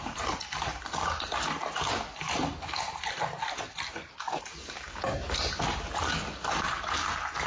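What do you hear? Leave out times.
A Rottweiler eating raw fish and meat off a plate: wet chewing with dense, irregular crunches and bites throughout.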